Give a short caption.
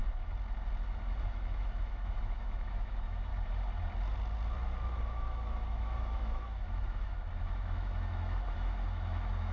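Yamaha sport motorcycle's engine running as the bike is ridden, heard from a camera mounted on its fairing, with a heavy wind rumble on the microphone.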